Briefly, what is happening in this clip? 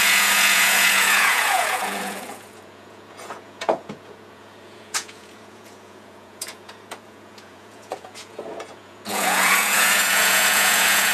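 Mini lathe's 550-watt motor and spindle running under speed control.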